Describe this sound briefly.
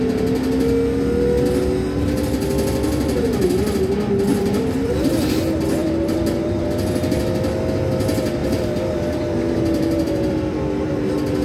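Bus engine and drivetrain heard from inside the cabin.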